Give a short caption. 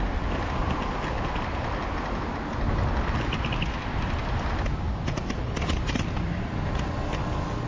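Motor scooter riding along a city street.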